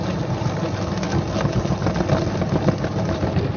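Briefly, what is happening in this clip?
Electric meat grinder running steadily while mincing a whole tilapia, its motor and auger grinding the fish and pressing it out through the plate.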